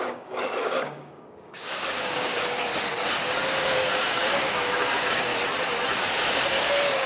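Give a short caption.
A steel bar slid back and forth along a welded steel rail, a string of irregular metal scraping strokes.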